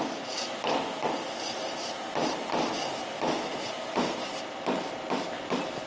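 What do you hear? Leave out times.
Stylus pen writing on an interactive display screen, making short faint taps and scrapes as the strokes of a word go down.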